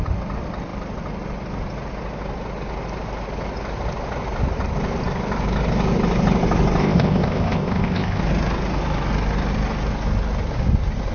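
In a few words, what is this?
truck engine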